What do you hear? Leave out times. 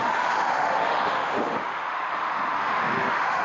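Jet airliner's engines passing at the airfield.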